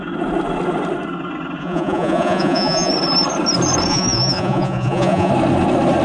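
Radio-controlled 1/16 scale Heng Long Leopard 2A6 tank running, with electric drive motor and gearbox noise and track clatter as it crawls over a stone ledge. A low steady drone comes in about three and a half seconds in as the tank tips down onto the gravel.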